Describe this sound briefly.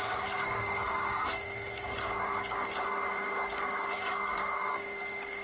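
Pillar drill switched on and running with a wire cup brush in the chuck, the brush scrubbing paint and rust off a metal bunk-frame bar pressed against it: a steady motor hum under a harsh scraping hiss.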